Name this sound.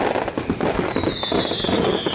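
fireworks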